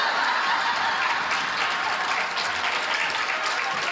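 Large audience applauding and laughing at a punchline, a dense steady wash of clapping.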